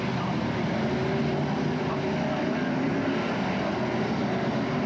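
BriscA F1 stock cars' V8 engines running around the oval, heard as a steady blended engine drone with no single car or impact standing out.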